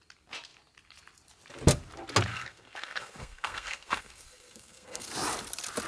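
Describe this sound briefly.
Clinks and knocks of a folding steel fire pit being set up and split firewood being laid in it.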